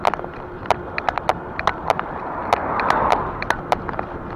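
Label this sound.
bicycle rattle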